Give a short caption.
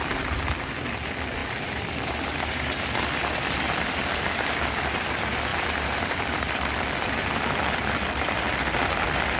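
Steady rain falling on wet paving stones: an even hiss with no breaks.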